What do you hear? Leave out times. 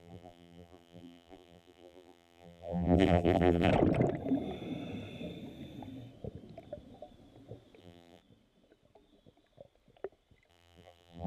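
A diver breathing underwater through a scuba regulator.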